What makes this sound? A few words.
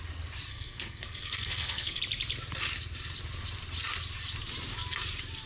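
shovel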